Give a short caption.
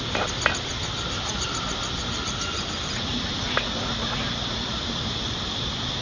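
Insects calling in a steady high drone.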